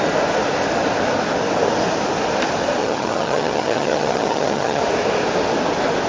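Steady street ambience: a constant wash of distant voices and city noise, with a couple of faint clicks.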